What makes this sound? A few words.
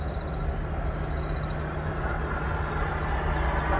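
ambient rumble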